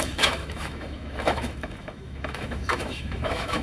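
Plastic back cover of an all-in-one PC being pried at the edge with a thin metal opening tool: a few scattered clicks and scrapes, the sharpest right at the start.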